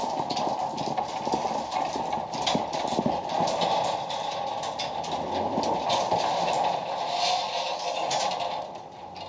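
Z71 pickup truck moving in over snowy ground with a load of rebar on its rack. Its engine and tyres make a steady noise, with a run of clattering knocks on top, and the sound fades near the end.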